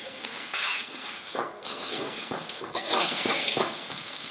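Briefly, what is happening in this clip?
Metal ladle stirring a kadai full of dry, crisp fried mixture (corn flakes, sago, peanuts, sev): the pieces rustle and crackle and the ladle scrapes the metal pan in short, irregular strokes.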